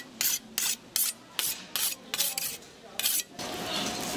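A butcher's knife working in about nine quick rasping strokes, two to three a second, which stop about three and a half seconds in.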